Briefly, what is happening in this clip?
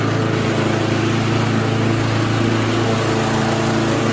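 Petrol walk-behind rotary lawnmower engine running steadily, its pitch dipping slightly now and then.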